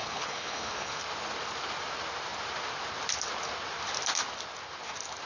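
Steady hiss of rain, with two short crinkling crackles from a plastic fish bag being handled, about three and about four seconds in; the second is the louder.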